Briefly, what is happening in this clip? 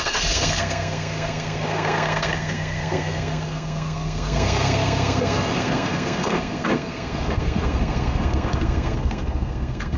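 Plastic clicks and a toy drill's rapid ticking rattle.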